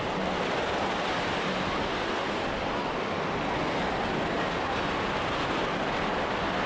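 Ocean surf breaking and washing up the shore, a steady rush that swells a little about half a second in and again around three and a half to four and a half seconds in.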